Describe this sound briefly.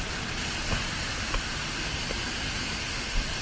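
Steady rush of a waterfall's falling water heard close up, with a few brief sharp taps on top.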